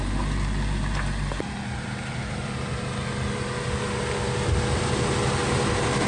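Honda Element's 2.4-litre four-cylinder engine idling just after a jump start, heard up close at the front of the car: a steady hum and rushing noise that grows louder toward the end.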